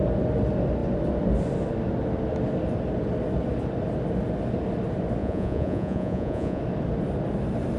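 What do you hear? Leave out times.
Steady low rumble of a Kyushu Shinkansen train heard from inside the passenger cabin, on the approach to a station stop.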